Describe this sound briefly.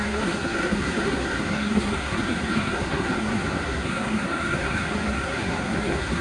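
Marble-workshop machinery running steadily: continuous machine noise with a steady motor whine and a low hum.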